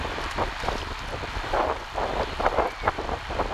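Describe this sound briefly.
Steady low wind rumble buffeting the microphone, with indistinct voices coming and going over it.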